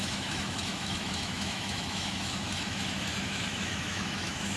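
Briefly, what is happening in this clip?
Pakistan Railways passenger train: a steady low engine hum with a continuous rumbling noise over it.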